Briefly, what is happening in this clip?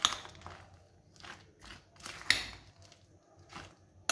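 A spoon stirring creamy fruit chaat in a glass mixing bowl, knocking and scraping against the glass in irregular sharp clinks, a few of them loud.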